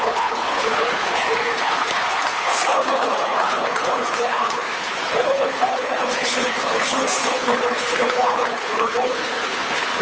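Stadium crowd cheering and applauding during a race, with a public-address announcer talking over the noise.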